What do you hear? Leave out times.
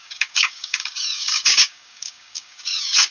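Laminated particleboard bookcase panels being handled and fitted together by hand: scattered knocks, taps and scrapes.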